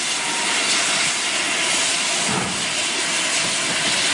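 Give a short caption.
GWR Hall-class steam locomotive 4936 Kinlet Hall hissing steadily from its cylinder drain cocks as it stands.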